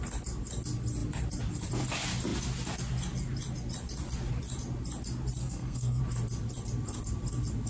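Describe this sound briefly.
Grooming scissors snipping through a poodle puppy's coat.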